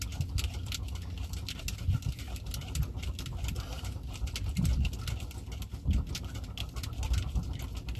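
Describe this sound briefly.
Sea water lapping against the hull of a small wooden boat: a steady low rumble with many light, splashy ticks and a few soft low thumps.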